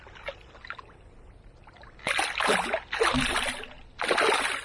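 Water splashing and sloshing around a landing net holding a barbel in the river margin, in three loud bursts starting about two seconds in.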